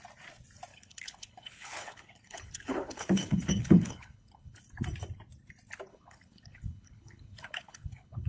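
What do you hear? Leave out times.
Close handling of a net-covered crab trap: scattered rustles, crackles and small knocks as hands work the netting and frame.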